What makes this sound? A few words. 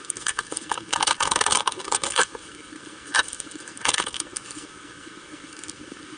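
pliers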